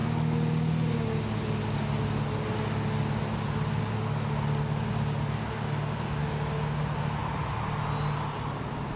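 1970 Pierce Dash fire engine's engine running steadily as the truck drives off down the road, the low drone slowly fading.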